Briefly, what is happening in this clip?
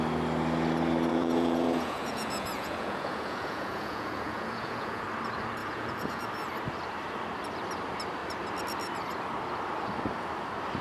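Red-wattled lapwing alarm calls.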